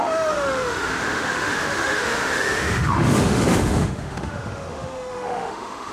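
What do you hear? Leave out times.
Wind rushing over the microphone during a tandem descent under an open parachute canopy, with several drawn-out whoops that slide down in pitch.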